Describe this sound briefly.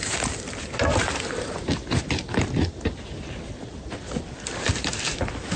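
Shovel digging in loose earth.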